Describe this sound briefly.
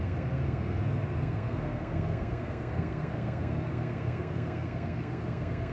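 Steady low rumble of background noise, with no distinct events.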